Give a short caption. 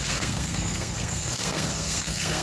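Tall grass rustling and brushing against a handheld phone as the person carrying it walks through it, with scattered crackles, wind on the microphone, and a low steady drone underneath.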